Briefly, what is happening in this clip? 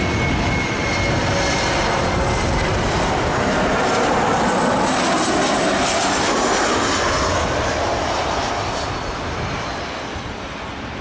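Rimbun Air Boeing 737 jet airliner on approach to land, its engines giving a steady roar with a high whine.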